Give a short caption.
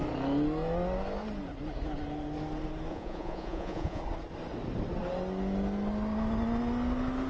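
Motorcycle engine pulling away and accelerating up through the gears.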